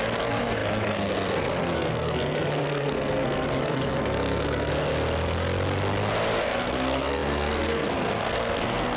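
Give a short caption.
Kymco Quannon 125 motorcycle's single-cylinder four-stroke engine running under way. Its pitch rises and falls several times as it accelerates and shifts, under loud wind and road noise on the onboard microphone.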